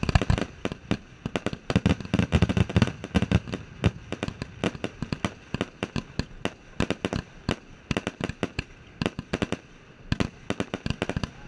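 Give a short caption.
Fireworks launching from the ground at close range.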